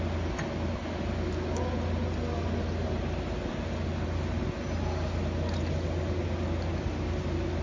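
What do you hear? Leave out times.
Steady low electrical-machine hum, with a few faint clicks of metal being handled.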